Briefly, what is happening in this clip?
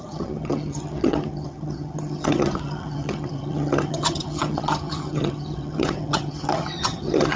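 Close-up eating sounds: crisp crunching bites and chewing.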